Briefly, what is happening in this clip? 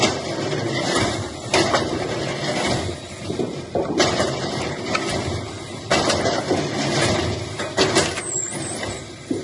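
Heavy machinery running.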